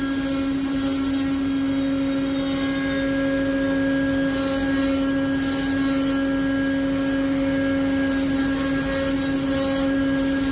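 CNC wood-carving router running: the spindle gives a steady high whine, and a hissing cutting noise comes and goes every second or two as the bit works through the wood panel.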